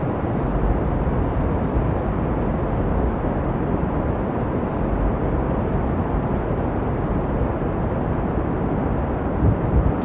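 Steady rumble of distant expressway traffic, with two brief low thumps near the end.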